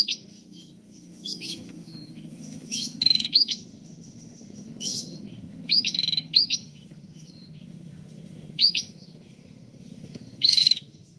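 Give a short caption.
A female tailorbird calling.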